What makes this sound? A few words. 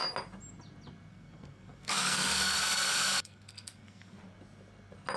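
cordless drill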